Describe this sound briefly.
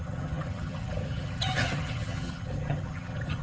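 A cat purring steadily, with a kitten's short, high mews.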